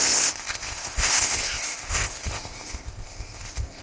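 Dry fallen leaves rustling and crackling in irregular bursts, with a few sharper snaps, as a dog pushes its way under a fallen log.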